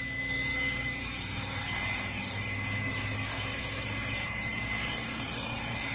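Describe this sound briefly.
Align T-REX 600 radio-controlled helicopter spooling up.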